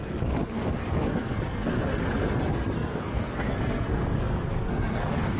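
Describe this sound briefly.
Steady wind rush buffeting a camera mounted on a motorcycle at road speed, with the bike's engine and tyre noise running underneath.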